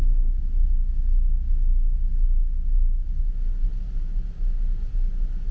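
Steady low drone of a car ferry's engines heard inside the passenger deck at sea, the hull humming with engine vibration.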